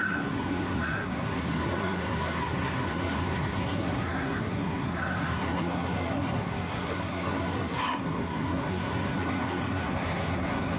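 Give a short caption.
Heavy diesel engine of a Komatsu PC800LC hydraulic excavator running steadily under load, mixed with the engines of dump trucks working alongside.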